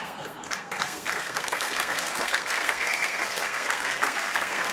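Theatre audience applauding, the clapping swelling to full strength about a second in and then holding steady.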